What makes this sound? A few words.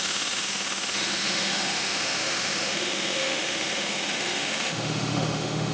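wood lathe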